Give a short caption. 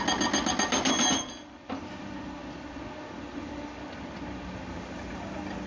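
Hydraulic breaker on a Hyundai crawler excavator hammering rock in a rapid, steady rattle of blows.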